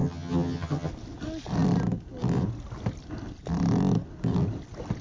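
Oarlocks of an inflatable rowing boat creaking with the oar strokes: short low groans that come back every one to two seconds, often in close pairs.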